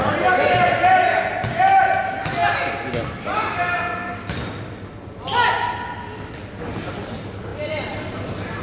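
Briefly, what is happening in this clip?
Basketball game in a gymnasium: the ball bouncing on the hardwood floor amid footfalls, with raised voices of players, coaches and spectators calling out, unintelligible and echoing in the hall.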